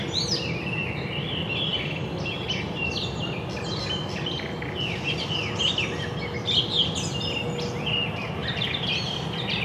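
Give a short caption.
Small birds chirping and calling over a low hum of outdoor background noise.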